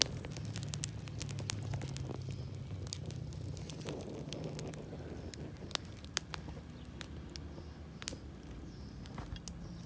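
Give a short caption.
Open wood fire in a primitive pottery kiln crackling, with irregular sharp pops over a low rumble.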